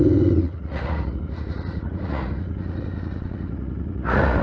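Royal Enfield Interceptor 650's parallel-twin engine held at raised revs, dropping back to a steady idle about half a second in. A short rush of noise near the end.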